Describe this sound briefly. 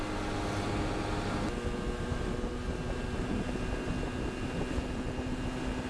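Simson 50 cc single-cylinder two-stroke moped engine running while riding.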